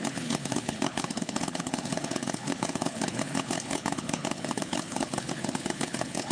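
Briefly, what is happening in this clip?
Autocross car engine running steadily at low revs, a loud, fast, even pulse with no change for the whole stretch, under indistinct voices.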